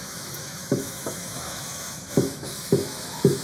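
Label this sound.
fireworks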